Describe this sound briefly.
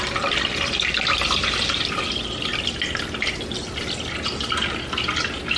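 Chicken broth being poured from a heavy pot through a fine mesh strainer into a stainless steel pot.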